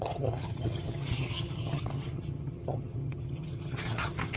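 Paper pages of a picture book being turned by hand: faint rustling of paper with a few light taps and clicks, over a steady low hum.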